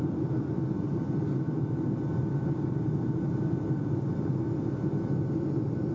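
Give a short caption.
Boeing 757-200's jet engines and rushing airflow heard from inside the cabin during the climb: a loud, steady, deep drone with a few faint steady whining tones above it.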